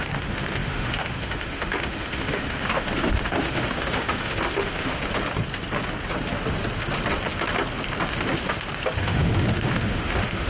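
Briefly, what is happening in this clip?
Hail and rain pelting down, a dense spatter of sharp clicks and knocks from individual hailstones striking.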